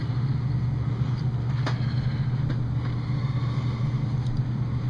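Steady low hum, with a single light tap or click about two seconds in.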